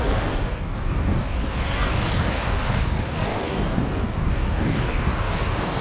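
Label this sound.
waves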